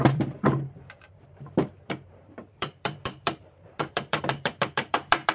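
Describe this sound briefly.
Claw hammer nailing a wooden chair frame together: a few separate blows.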